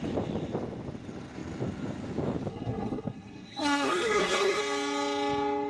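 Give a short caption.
Passenger train rolling past with rumble and wheel clatter.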